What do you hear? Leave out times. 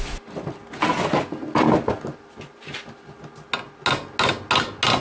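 Hammer blows on a curved sheet-steel panel being formed over a wooden dowel held in a bench vise.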